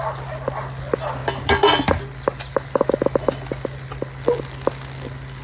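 Footsteps crunching on gravel, with a loud burst of crunching and clatter about one and a half seconds in, followed by a quick run of small sharp clicks and a few scattered ticks.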